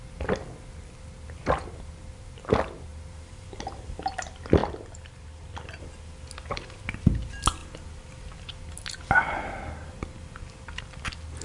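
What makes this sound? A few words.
drinking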